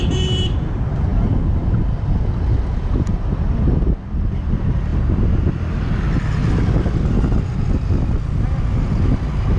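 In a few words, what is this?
vehicle horn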